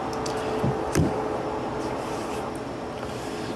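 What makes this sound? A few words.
knock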